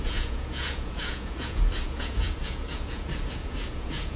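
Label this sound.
paintbrush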